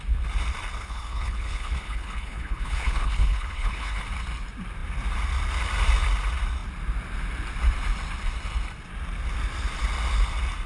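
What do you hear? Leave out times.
Skis hissing and scraping over groomed snow, the hiss swelling and fading with the turns, over a steady low rumble of wind on the microphone.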